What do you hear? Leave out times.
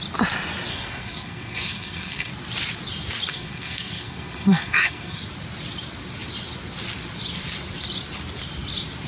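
Shiba Inu sniffing and nosing through garden mulch for its buried bone, a faint run of short rustles and sniffs.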